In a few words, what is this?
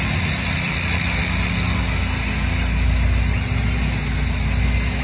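background noise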